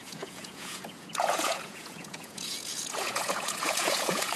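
A hooked channel catfish thrashing at the surface of the water, splashing that builds over the last two seconds, after a short burst of noise about one and a half seconds in.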